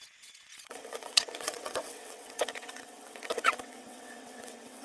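Light clicks and taps of metal parts being handled on a Land Rover clutch pedal box, over a steady hum that starts about a second in.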